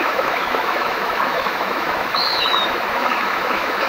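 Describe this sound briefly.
Small mountain stream running steadily.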